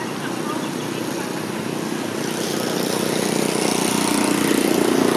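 A motor engine drones steadily in the background and grows louder through the second half.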